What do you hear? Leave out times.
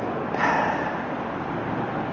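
Jet engines of a FedEx twin-engine airliner landing and rolling out along the runway: a steady jet engine noise with a low hum that slowly fades as the aircraft moves away.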